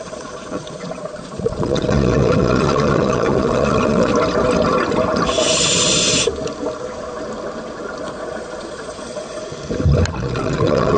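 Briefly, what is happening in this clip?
Scuba breathing through a regulator underwater: a short hiss of inhalation through the demand valve.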